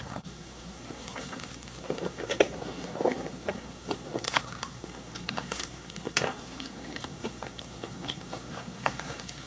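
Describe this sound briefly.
Close-miked chewing of sticky, gooey toasted marshmallow.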